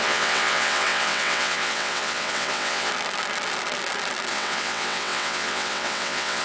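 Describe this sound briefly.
Buzz Saw consumer firework fountain spraying sparks with a steady hiss.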